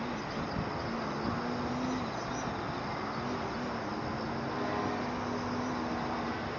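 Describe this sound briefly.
Electric motor and propeller of a small RC aerobatic biplane (AXI brushless motor) buzzing.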